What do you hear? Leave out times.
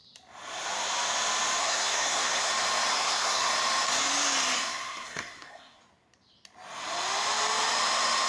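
Hot air gun blowing on heat-shrink tubing to shrink it over soldered motor-to-ESC wire joints.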